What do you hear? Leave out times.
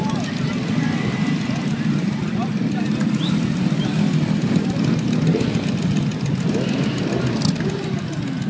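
Many motorcycle engines running as a procession of bikes rolls slowly past.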